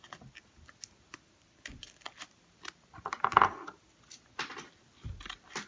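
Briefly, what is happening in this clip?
Craft scissors snipping paper, with paper rustling and crinkling as it is handled between cuts, heard as irregular small clicks and short crinkles.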